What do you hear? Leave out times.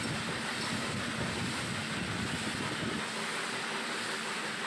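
Screw-making cold heading machines running in a factory, giving a loud, continuous, rhythmic metallic clatter.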